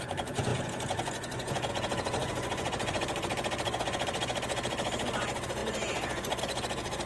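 Domestic sewing machine running steadily at speed, the needle stitching in a fast, even rhythm as free-motion squiggles are sewn through layered fabric and interfacing.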